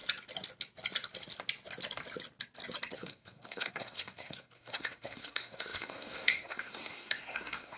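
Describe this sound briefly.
Rottweiler eating from a stainless steel bowl while lying down: a rapid, irregular run of wet licking and chewing sounds, with tongue and food clicking against the metal bowl.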